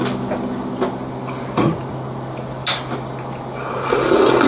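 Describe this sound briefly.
Broth slurped from a soup bowl.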